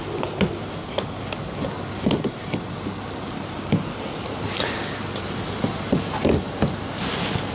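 Clicks and knocks of an EV charging connector being handled and plugged into a Fiat 500e's charge port, the loudest about two seconds in and again about six seconds in, over a faint steady hum.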